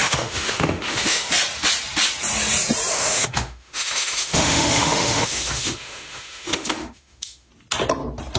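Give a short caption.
Trigger spray bottle of cleaning liquid sprayed onto a faucet and countertop in a quick series of short hissing squirts.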